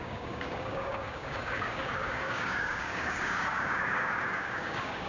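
Go-kart driven at speed, heard from a camera mounted on the kart: a loud, steady rush of engine and tyre noise. It fades in at the start and begins fading out near the end.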